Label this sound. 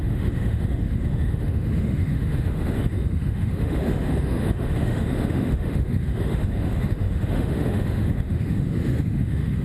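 wind noise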